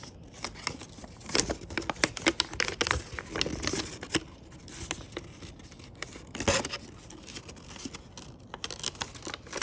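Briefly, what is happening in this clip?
Origami paper crinkling and rustling in quick, irregular crackles as it is folded and creased by hand.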